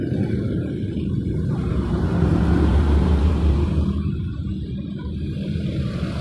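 Low, steady engine-like rumble over a background hiss, swelling a little near the middle, like a motor vehicle running.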